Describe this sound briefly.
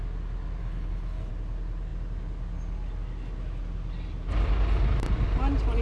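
Steady low drone of a small car ferry's engine.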